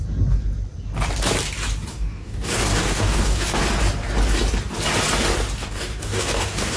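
Plastic packaging crinkling and rustling as it is handled. Brief rustles about half a second in, then near-continuous crinkling from about two and a half seconds in.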